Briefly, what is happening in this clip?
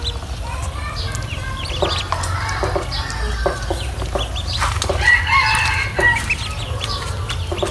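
A group of domestic ducklings peeping in short chirps while paddling in a basin of water, with small splashes and clicks.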